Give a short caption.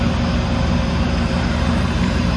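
Steady low mechanical hum with a faint hiss, unchanging throughout.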